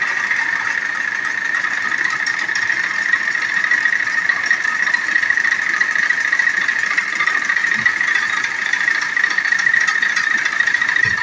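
Two battery-powered TrackMaster toy train engines pushing against each other on plastic track, their small electric motors and gears whirring steadily with a high buzz. A faint low thump comes near the end.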